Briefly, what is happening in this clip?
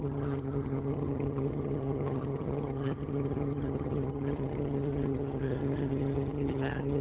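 Yamaha MT-09's three-cylinder engine running at low revs.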